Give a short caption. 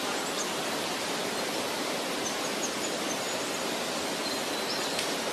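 A steady, even rushing noise, like running water or an outdoor ambience, with a few faint high chirps scattered through it.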